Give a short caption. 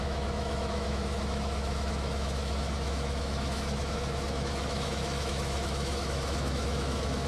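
Diesel locomotives of a Norfolk Southern first-responders training train rolling slowly past, engines running with a steady low drone.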